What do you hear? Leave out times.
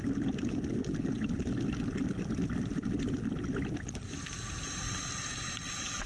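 Scuba diver breathing through a regulator underwater.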